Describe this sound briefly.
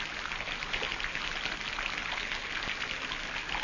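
A steady hiss with a fine crackle, like light rain.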